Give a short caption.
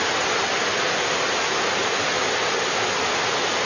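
Forest waterfall, several cascades falling over rock ledges into a pool, rushing steadily.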